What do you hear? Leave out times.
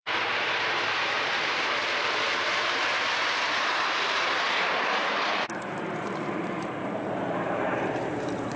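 Jet noise from a formation of Canadair CT-114 Tutor jets flying overhead: a steady, loud rushing sound.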